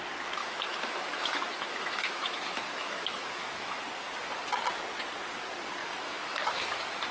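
Cat eating a soupy wet cat food from a plastic bowl: quick, faint wet lapping and chewing clicks, with a couple of sharper clicks about four and a half seconds in and another small cluster near the end.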